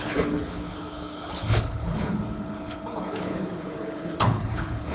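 CNC press brake folding sheet metal: a steady machine hum with sharp metallic clanks as the sheet is bent and repositioned, the loudest about one and a half seconds in and again about four seconds in.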